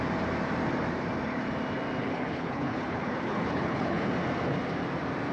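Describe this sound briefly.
Salem 1600 coal auger drilling machine running steadily under load, its engine driving a 36-inch cutting head into the coal seam while the turning auger carries broken coal out onto the pile.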